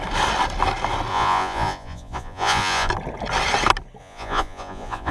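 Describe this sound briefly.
Underwater sound of a scuba diver breathing through a regulator.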